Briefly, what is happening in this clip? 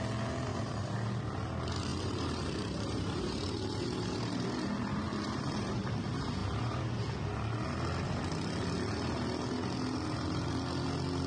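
Several lawn tractor engines running at once, revving up and down in overlapping pitches as the tractors drive and jostle.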